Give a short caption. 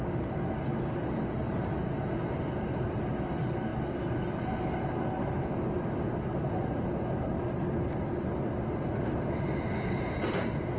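Inside the car of the Marine Liner electric rapid train running at speed: a steady loud rumble of wheels on rail.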